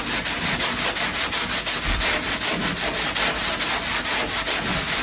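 Cloth rubbing back and forth over a wooden butcher-block countertop, wiping on a clear protective finish, in a quick, steady rhythm of strokes.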